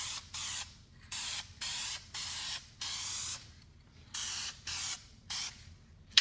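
Aerosol spray-paint can (Dupli-Color) hissing in a dozen or so short bursts, about two a second, with a longer, louder burst near the end: light passes laying a second coat of tint over a chrome emblem.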